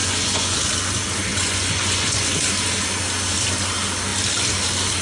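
Water running steadily from a bathtub faucet's hand-held sprayer onto a dog's wet coat.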